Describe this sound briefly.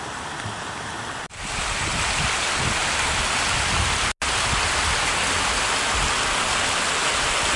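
Floodwater running and spilling over a road edge, a steady hiss of moving water.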